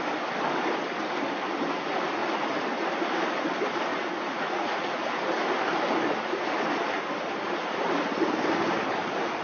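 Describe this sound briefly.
A steady, even rushing noise with no separate events or changes.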